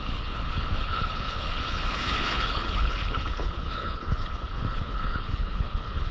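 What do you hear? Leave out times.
Ocean surf washing and breaking around a camera held at water level, with heavy wind and water buffeting on the microphone and small splashes throughout.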